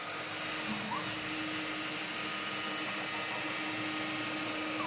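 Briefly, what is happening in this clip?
Homemade CNC milling machine test-running: a steady mechanical whine from its drive motors as the spindle carriage travels along the gantry.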